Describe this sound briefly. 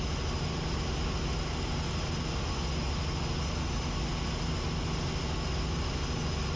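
Helicopter in flight: a steady deep drone of rotor and engine, with a thin high whine above it.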